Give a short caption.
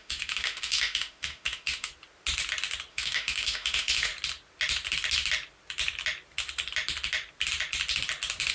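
Fast touch-typing on a Monsgeek M1 aluminium-cased mechanical keyboard with no foam inside, stock Gateron Pro Yellow linear switches, lubed stabilisers and GMK keycaps.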